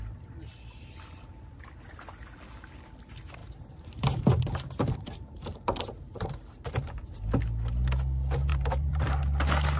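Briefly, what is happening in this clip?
A series of knocks and clatter.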